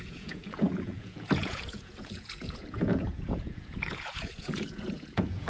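Canoe paddles dipping and pulling through the water in irregular strokes about once a second, with wind buffeting the microphone.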